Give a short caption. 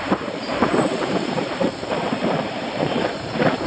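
Wind buffeting the microphone with road noise from a moving bicycle ride, a steady rough rushing that swells and dips unevenly.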